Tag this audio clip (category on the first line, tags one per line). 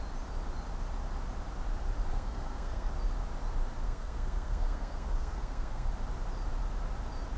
Soundscapes > Nature
soundscape
field-recording
nature
raspberry-pi
meadow
natural-soundscape
phenological-recording
alice-holt-forest